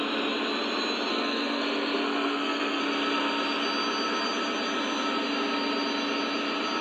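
Model Burlington Northern diesel locomotives running past with a coal train: a steady whir of motors and wheels on the track, with a few steady hums over it.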